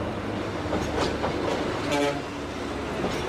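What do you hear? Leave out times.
Metre-gauge Nilgiri Mountain Railway train passing close: the coaches' wheels click irregularly over the rail joints, with a few brief wheel squeals.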